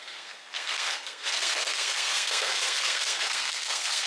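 Clear cellophane wrapping around a wicker basket crinkling and crackling as it is handled and pulled open. It starts about a second in as a dense rustle of fine crackles.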